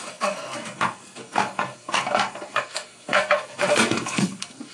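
Irregular knocks, clicks and rattles of a chrome Moen Adler faucet and its braided supply lines being handled and set down onto the sink deck, hard fittings tapping the sink; the knocks come thickest about three to four seconds in.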